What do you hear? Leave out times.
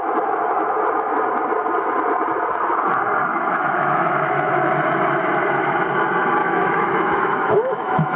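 Muffled underwater noise picked up by a submerged camera.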